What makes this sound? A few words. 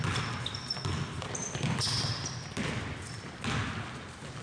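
basketball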